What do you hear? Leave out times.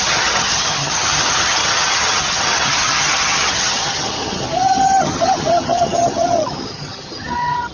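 A 500-horsepower turbo-diesel Toyota Hilux off-road drag truck running down a dirt strip, heard from inside its open, windscreen-less cab: a steady rush of engine and wind noise.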